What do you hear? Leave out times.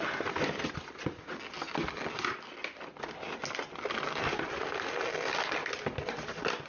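Cardboard toy box and clear plastic blister tray being handled and opened: irregular crinkling, rustling and sharp little clicks and knocks of cardboard and plastic.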